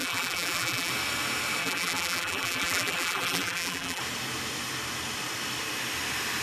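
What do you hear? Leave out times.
Electric heat gun blowing steadily, shrinking solder-seal heat-shrink terminals and melting their solder onto the wire joint. It switches on abruptly.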